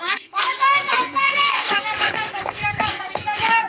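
High-pitched young voices calling and shouting, one held call drawn out near the middle, with scattered sharp taps.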